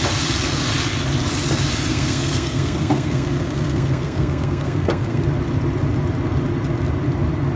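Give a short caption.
Silk squash (patola) and black wood-ear fungus sizzling as they fry in oil in a wok.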